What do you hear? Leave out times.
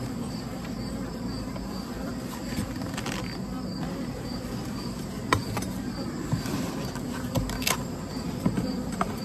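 Honeybees humming steadily from an open hive, with scattered sharp clicks and cracks as a hive tool pries heavily propolized wooden frames loose. A faint insect chirp pulses evenly in the background.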